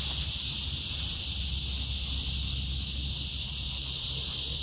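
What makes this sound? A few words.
insects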